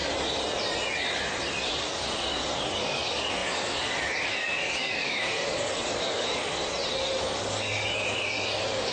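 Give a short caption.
Nature ambience of many birds calling: short chirps and calls come one after another throughout, over a steady background hiss.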